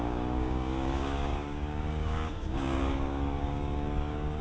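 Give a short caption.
Yamaha WR155R's single-cylinder engine pulling hard under acceleration.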